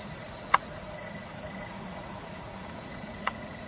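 Steady, high-pitched drone of insects in the forest canopy, holding two even tones. A short, sharp click cuts in about three quarters of a second in, and a fainter one near the end.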